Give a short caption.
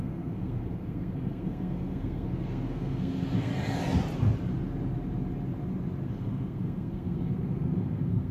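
Steady engine and road rumble heard inside a small car's cabin as it drives along a city street. A few brief louder sounds come through at intervals.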